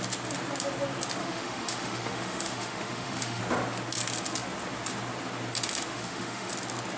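Kitchen knife slicing through a handful of chaya (tree spinach) leaves held in the hand, with no cutting board: short crisp cuts at irregular intervals.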